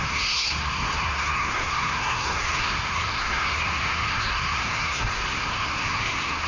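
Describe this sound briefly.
Outdoor morning ambience: scattered high bird chirps over a steady background hiss.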